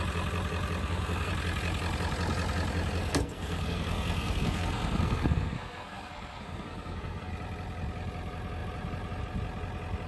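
1995 Ford F-350's 7.3 Power Stroke turbo-diesel V8 idling steadily. A truck door shuts with a sharp click about three seconds in, and the low engine sound drops and stays lower from about five and a half seconds in.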